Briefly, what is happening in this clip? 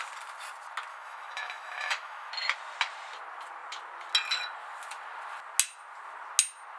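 Metal handling clinks and scrapes from the saw blade being changed on a DeWalt radial arm saw: the blade guard lifted off, a Freud blade slid onto the arbor and a wrench fitted to the arbor nut.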